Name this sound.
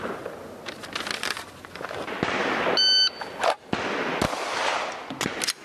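pistol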